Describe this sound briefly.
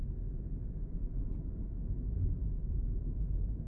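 Steady road and engine noise of a moving car heard from inside the cabin.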